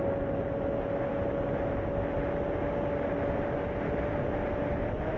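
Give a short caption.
Electric motor and propeller of a Mini Drak FPV model plane, heard from the onboard camera, with a steady high whine over rushing wind.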